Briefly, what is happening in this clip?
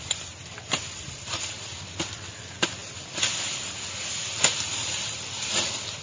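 Dry sugarcane leaves crackling and snapping as they are pulled and broken off by hand.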